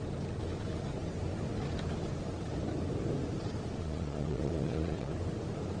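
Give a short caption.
A steady low rumble with no distinct events.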